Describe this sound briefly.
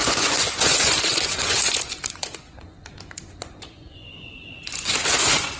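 Plastic wrapper of a Maggi instant-noodle five-pack crinkling as it is handled and turned over, in irregular bursts with short pauses between.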